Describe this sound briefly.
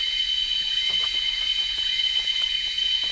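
Tropical rainforest insect chorus, cicadas droning in a steady high-pitched whine, with a few faint short calls over it.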